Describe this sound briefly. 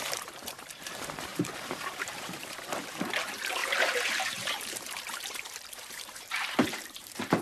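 Bathwater sloshing and trickling, in uneven surges, as a body moves in a bathtub, with several soft knocks through it.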